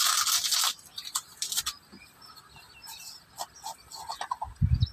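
Hands handling a small tin of car touch-up paint: a brief rustling scrape at the start, then scattered faint clicks and a few low bumps near the end.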